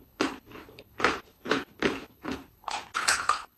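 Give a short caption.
Lumps of white edible chalk being chewed close to the microphone.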